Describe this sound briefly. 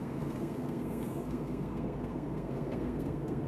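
Steady drone of a car driving along, engine and tyre noise heard from inside the cabin.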